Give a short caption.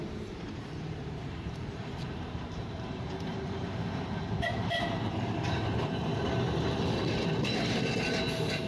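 Electric open-top Blackpool Boat tram pulling away and passing close by, its motors and steel wheels rumbling and clattering on the street rails, with a few clicks and brief ringing tones.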